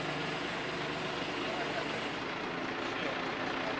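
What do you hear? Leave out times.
Crane truck's engine running steadily to drive its hydraulic loader crane as it lowers a strapped load of concrete slabs.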